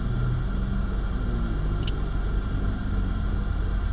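Steady low rumble of a car idling, heard from inside the cabin, with a short click about two seconds in.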